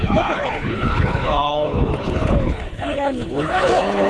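Several voices shouting and calling over one another at once, loud and overlapping, as players and spectators at a football match react to play.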